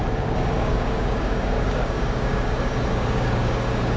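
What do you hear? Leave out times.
Steady drone of running machinery in a ship's machinery room: a constant low hum with a few faint, steady whining tones above it.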